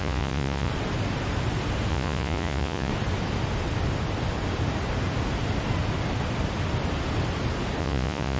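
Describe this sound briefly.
Steady rush of water flowing out below a dam, an even hiss and rumble that does not change.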